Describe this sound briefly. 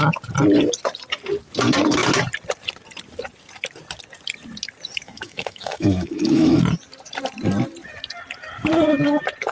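Black piglets grunting in short bursts as they feed from a metal dish of wet mash, with wet eating noises.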